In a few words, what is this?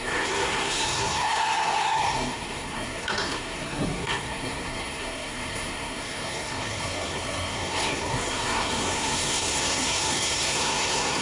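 wood lathe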